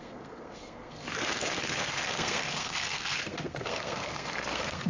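Newspaper crinkling and rustling as a wrapped object is unwrapped by hand, starting suddenly about a second in, loudest for the next two seconds, then going on as lighter crackles.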